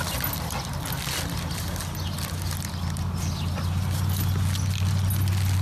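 A dog whining low and continuously, a little louder near the end, with light crinkling from a plastic mailer bag being cut open.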